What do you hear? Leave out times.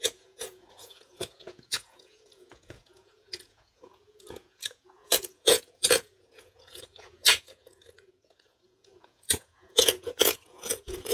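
Close-miked chewing of fresh green tamarind pods, with many sharp, irregular crunches and mouth clicks.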